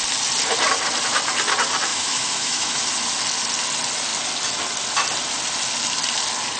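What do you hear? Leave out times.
Shrimp and chopped garlic sizzling in hot oil in a frying pan: a steady hiss, with occasional sharp clicks of a utensil or the lid against the pan.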